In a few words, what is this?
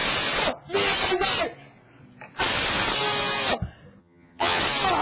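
human voice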